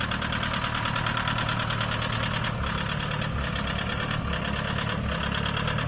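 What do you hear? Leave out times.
Toyota Hilux 2.5 G's four-cylinder turbodiesel idling steadily.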